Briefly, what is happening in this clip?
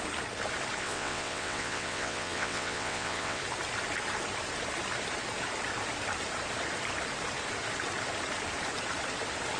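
A mountain stream cascading over rocks and small waterfalls, a steady rush of water.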